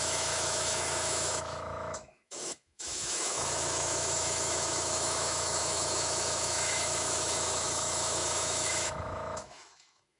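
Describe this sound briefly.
Gravity-feed airbrush spraying paint onto a fishing lure: a steady hiss with a low hum under it, in two long passes.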